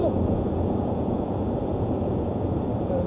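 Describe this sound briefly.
Steady road and engine noise inside a moving vehicle's cab at highway speed.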